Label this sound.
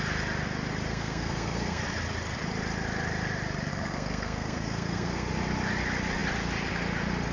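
go-kart engine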